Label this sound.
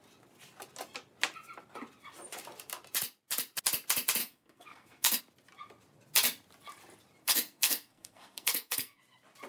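miter saw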